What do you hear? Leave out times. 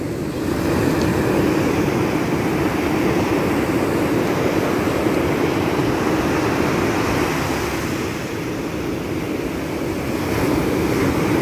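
Ocean surf washing onto a beach: a steady rush of breaking waves and foam that swells and eases slowly, with some wind on the microphone.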